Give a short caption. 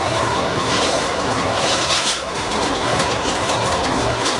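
JR 205-series electric commuter train pulling out of a station, heard from its driving cab.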